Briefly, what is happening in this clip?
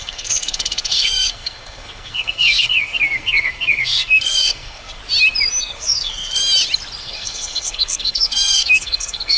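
Several songbirds calling and singing: a steady mix of chirps, whistles and short runs of repeated notes.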